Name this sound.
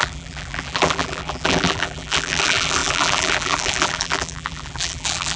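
scraping blade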